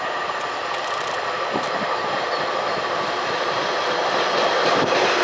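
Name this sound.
train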